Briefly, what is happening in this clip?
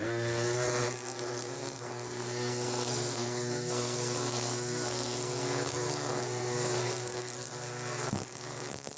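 Two-stroke brush cutter with a nylon-line trimmer head running at high revs while cutting grass.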